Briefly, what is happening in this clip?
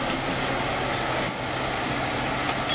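Caterpillar 5130 mining excavator's big V16 diesel running steadily under load, with a hydraulic whine that drifts up and down in pitch as the boom and bucket move.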